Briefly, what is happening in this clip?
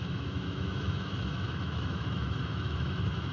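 1971 Alfa Romeo 1750 GTV's twin-cam four-cylinder engine running steadily on the move, mixed with tyre and road noise and wind buffeting a camera microphone mounted on the outside of the car.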